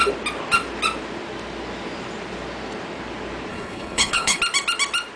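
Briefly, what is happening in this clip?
Squeaker in a plush dog toy being squeezed by hand.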